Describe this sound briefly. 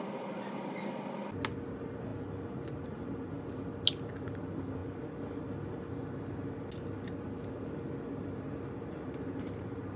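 Kitchen food-prep sounds: a metal spoon clinking and scraping against pan and bowls.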